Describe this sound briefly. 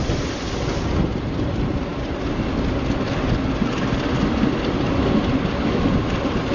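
Rumble and rush of a moving train.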